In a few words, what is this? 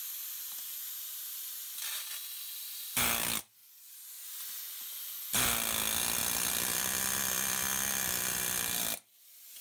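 air chisel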